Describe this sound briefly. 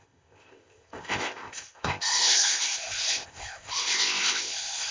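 Irregular knocks and scraping of hand tools prying at rusted steel sheet metal.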